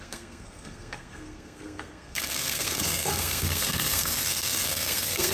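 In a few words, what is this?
frying pan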